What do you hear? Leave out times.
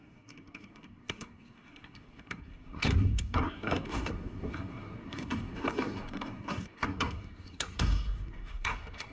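Irregular clicks, knocks and rattles of a hand tool and wire connectors being worked onto a new electric-furnace sequencer's terminals, with a few heavier thumps from handling.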